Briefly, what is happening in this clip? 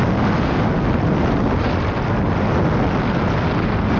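Motorcycle on the move, heard mostly as steady wind buffeting the helmet camera's microphone, with the engine running underneath.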